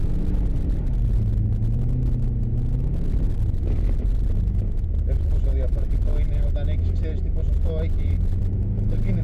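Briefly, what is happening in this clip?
Subaru Forester 2.0XT's turbocharged 2.0-litre flat-four engine heard from inside the cabin while driving on a snowy road. Its note rises and falls with the throttle over a steady low rumble of road noise.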